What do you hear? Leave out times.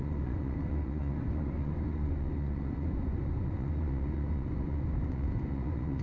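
Steady in-flight cabin noise of an Airbus A320neo airliner, heard from inside the cabin by the window: a loud, deep rumble of engine and airflow with a few steady whining tones riding on top, unchanging throughout.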